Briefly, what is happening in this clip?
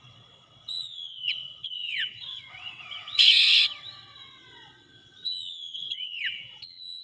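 Oriental magpie-robin singing.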